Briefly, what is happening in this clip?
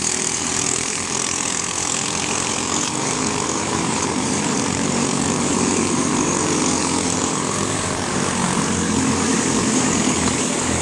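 Several microstock race cars' small engines running together as the cars race around a short oval, a steady drone whose pitch rises and falls as the cars pass and swap places.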